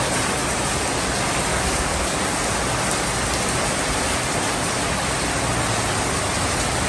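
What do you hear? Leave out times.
Heavy rain pouring down steadily, a dense, even hiss of a downpour.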